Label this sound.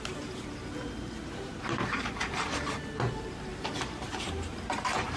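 plastic bag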